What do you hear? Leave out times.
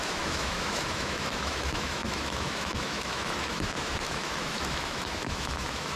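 Rain falling, with many irregular sharp drop ticks close by over a steady hiss.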